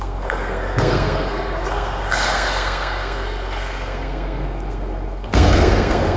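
Table tennis rally: a few sharp clicks of the celluloid ball striking bats and table, over the steady hum of a large hall. A loud thud about five and a half seconds in is the loudest sound, fading over about a second.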